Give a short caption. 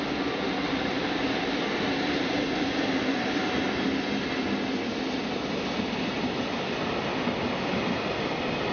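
Container freight train hauled by an EF65 electric locomotive running past, with a steady rolling noise of steel wheels on the rails.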